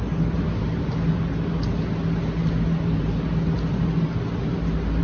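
A steady low hum with one constant tone, with a few faint, short clicks scattered over it.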